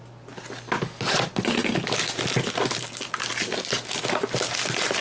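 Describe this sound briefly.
Clear plastic wrapping being torn off trading-card boxes and crumpled, with a foil-wrapped card pack handled: a continuous crackly crinkling broken by frequent sharp rustles and tears.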